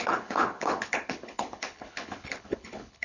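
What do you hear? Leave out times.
A small group clapping hands quickly and steadily.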